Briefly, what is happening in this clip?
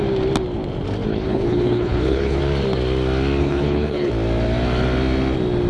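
Kawasaki KLX110's small single-cylinder four-stroke engine heard from on board while riding, revving up and falling back again and again as the throttle is opened and closed.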